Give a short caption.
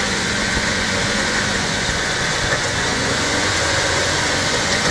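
Jeep Wrangler's engine running in a mud hole, its pitch rising and falling as the throttle is worked.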